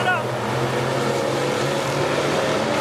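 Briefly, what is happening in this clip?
Several dirt-track race cars running laps together, their engines making a loud, steady drone.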